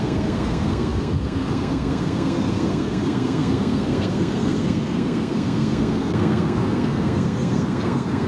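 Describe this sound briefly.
Steady low rumbling noise, even and unbroken throughout, with no clear single source.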